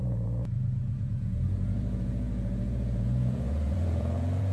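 Toyota 86/Subaru BRZ 2.0-litre flat-four engine idling through an HKS Hi-Power single-exit stainless cat-back exhaust, a low steady exhaust note that shifts slightly about half a second in and wavers a little in pitch.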